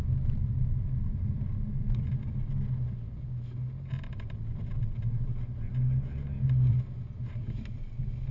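Mitsubishi 4x4's engine running steadily as it drives over soft desert sand, heard from inside the cabin, with a brief knock about four seconds in.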